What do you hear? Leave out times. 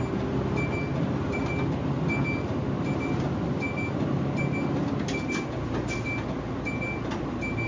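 Interior of an old Mitsubishi Fuso Aerostar bus moving slowly: a steady engine and drivetrain rumble with a low hum.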